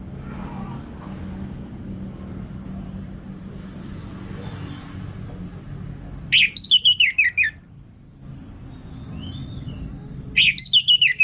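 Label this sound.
thrush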